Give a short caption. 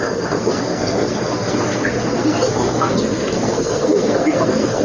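Aquarium water circulation: a steady trickle and bubble of water from the tanks' filters.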